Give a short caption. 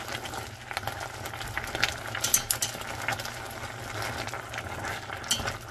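Water boiling in a stainless steel saucepan of leafy greens while wooden chopsticks stir them. A few light clicks of the chopsticks against the pot are heard now and then.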